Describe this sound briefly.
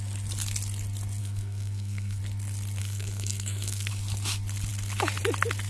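Steady low electrical hum with a row of fainter steady overtones, unchanging throughout.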